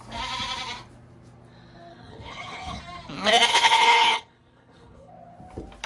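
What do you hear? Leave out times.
Old English Southdown lambs bleating several times with quavering calls.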